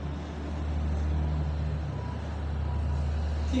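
A steady low hum with an even background noise. There is no distinct event, and it holds level throughout.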